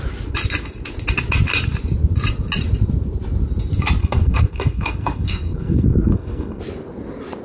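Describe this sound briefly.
1988 Hunter Original ceiling fan running, its oil-bath motor freshly oiled.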